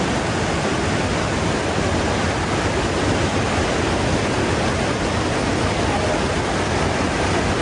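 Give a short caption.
Loud, steady rush of running water, unchanging throughout.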